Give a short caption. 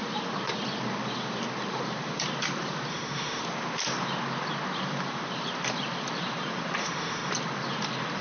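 Sharp slaps and knocks of hands striking and catching a drill rifle during exhibition rifle spinning.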